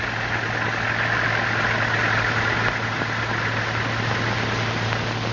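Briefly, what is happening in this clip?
Steady engine noise of a crawler tractor pulling a disc harrow across a field.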